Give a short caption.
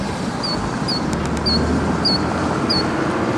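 Steady low outdoor rumble.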